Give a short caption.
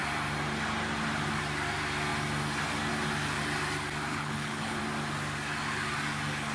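Ultrahigh-pressure 5-gallon bottle rinsing machine running: a steady hiss of water jets spraying inside the bottle over a low pump hum that drops in and out.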